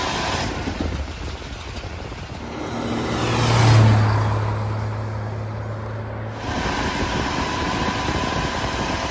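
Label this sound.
van engine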